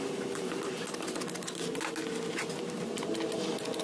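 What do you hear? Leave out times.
Hand tin snips cutting through a sheet of stiff black plastic, a sharp snap with each bite.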